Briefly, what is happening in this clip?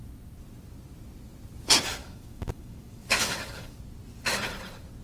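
Sharp, forceful breaths from the people doing the Tensegrity movements.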